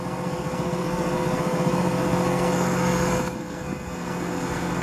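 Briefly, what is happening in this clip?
Yellow electric commuter train with its equipment running: a steady mechanical hum with a held mid-pitched tone.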